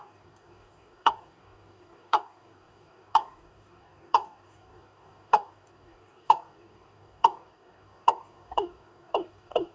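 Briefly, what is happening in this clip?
Recorded fowl-type bird-lure call played through a bird-trapping amplifier and loudspeaker.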